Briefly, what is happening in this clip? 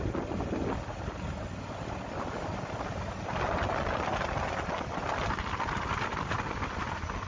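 Jet boat running at speed on its water-jet drive.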